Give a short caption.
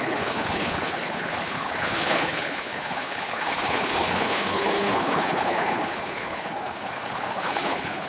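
Historic Carris street tram rolling on its rails amid city traffic of cars and tuk-tuks.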